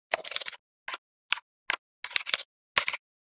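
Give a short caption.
Typing on a computer keyboard: quick, irregular runs of key clicks.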